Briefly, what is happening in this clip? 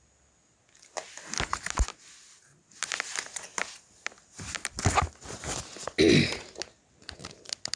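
Flip phones being handled: irregular plastic clicks, knocks and rustling.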